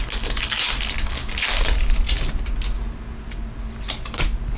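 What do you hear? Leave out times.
A foil Pokémon booster pack wrapper being torn open and crinkled by hand.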